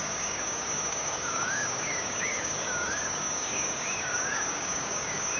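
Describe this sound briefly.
Outdoor ambience of a steady, high-pitched insect trill that never lets up.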